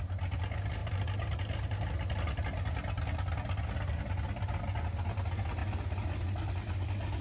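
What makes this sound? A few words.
car engine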